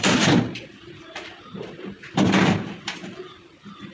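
Aluminium composite panel sheet cracking as the cut-out notch for a hinge is snapped off with pliers: two sharp cracks about two seconds apart, with a faint click between them.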